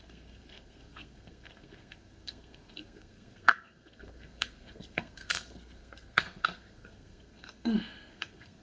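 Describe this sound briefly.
Close-miked eating: chewing and wet mouth smacks on soft lobster and crab meat in creamy alfredo sauce.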